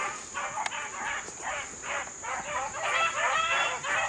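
Beagles baying in quick, repeated, yelping calls, about three a second, several voices overlapping and growing louder about three seconds in.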